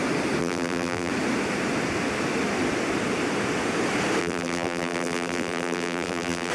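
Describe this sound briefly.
Steady rushing noise of a mudflow: a torrent of muddy water and stones pouring down the valley.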